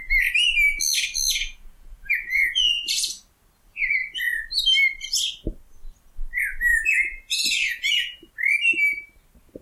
Field-recording of a blackbird in my garden in the morning. Recorded with a Zoom H5 and post-processed with Audacity.